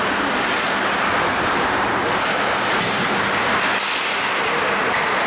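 Steady noisy din of an ice hockey game heard through a rink-side microphone, with a low hum underneath and a few brief sharp clicks such as sticks or the puck.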